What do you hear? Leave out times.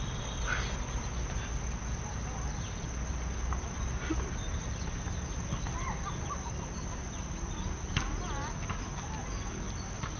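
Steady high-pitched insect drone, unchanging throughout, over a low rumble of road traffic.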